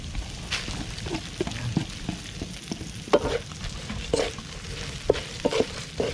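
Wooden spatula scraping and tossing prawns with crispy fried garlic in a metal wok, in irregular strokes about once a second, over a steady sizzle.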